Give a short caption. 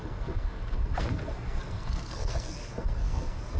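Wind buffeting the microphone on a small boat as a steady low rumble, with scattered knocks and clicks throughout.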